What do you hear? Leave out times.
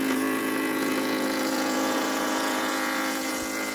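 Multipurpose woodworking machine's surface planer shaving a teak board fed across its table: a dense cutting noise over the machine's steady hum.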